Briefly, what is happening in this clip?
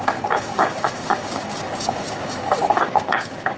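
Stone pestle pounding cumin seeds in a stone mortar (rolu).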